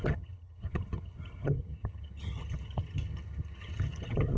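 Choppy sea water slapping and splashing against a surfboard and a camera at water level, with several sharp splashes and a low wind rumble on the microphone.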